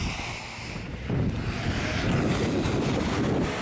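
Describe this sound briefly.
Wind buffeting the microphone, over the low rumble of a vehicle towing a snow-covered car along on a strap.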